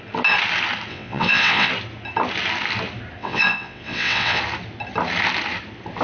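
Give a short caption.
A hand squeezing and tossing chopped spinach leaves with salt in a glass bowl.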